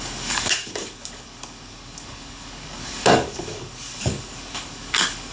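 A few sharp, light clicks and taps of small tools and parts being picked up and set down on a work surface, spread apart by quiet room tone.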